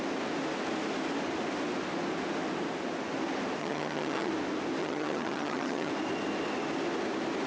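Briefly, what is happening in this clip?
New York City subway train of R62A cars on the 1 line rolling past the platform of an underground station, a steady loud rumble of wheels on rail.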